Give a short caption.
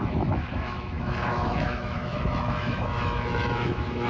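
SeaRey LSX amphibious light aircraft's engine and pusher propeller climbing out after takeoff and flying past.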